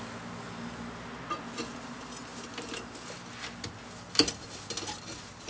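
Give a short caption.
Ratchet wrench with a 3/8 hex-bit socket working the front brake caliper bolts loose.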